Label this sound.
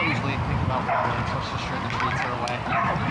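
dog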